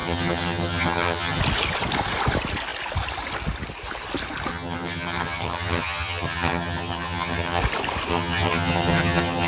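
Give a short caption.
Wind gusting across the microphone, with lake water lapping.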